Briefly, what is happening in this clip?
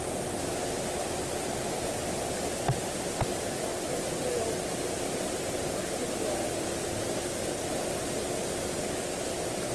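Floodwater rushing steadily across a road as a continuous rush of moving water.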